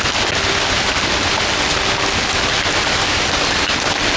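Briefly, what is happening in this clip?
Steady rain falling, a continuous hiss dotted with many small drop ticks.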